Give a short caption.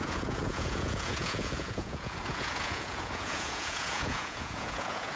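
Wind buffeting the microphone.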